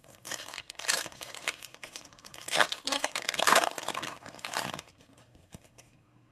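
A foil trading-card pack wrapper torn open and crinkled by hand in a run of scratchy crackles, stopping short of five seconds in.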